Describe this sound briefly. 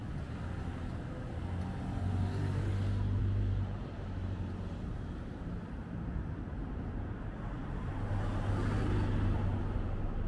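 City road traffic: a steady hum of cars.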